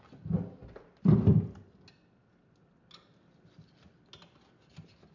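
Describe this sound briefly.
Irregular knocks, thunks and clicks of a boiled longhorn bull skull being turned, lifted and bumped against a plastic utility sink while meat is pulled off it by hand, with a few heavier thuds among them.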